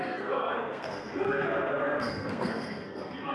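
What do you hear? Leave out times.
Basketball game in a gym hall: indistinct voices, and a basketball bouncing on the court, echoing in the large room.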